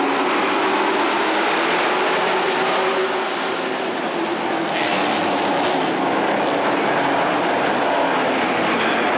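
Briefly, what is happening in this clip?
A pack of dirt-track race trucks' engines running together in one loud, steady din as the field takes the green-flag start.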